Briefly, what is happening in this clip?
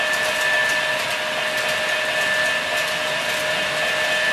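HO scale model freight train of autorack cars rolling past: a steady mechanical whine with a high hiss of metal wheels on the track and faint fine clicking.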